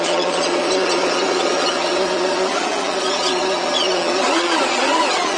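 Steady mechanical whine with squeaking from the mobile crane hoisting a steel truss. Near the end, a few short squeals rise and fall in pitch.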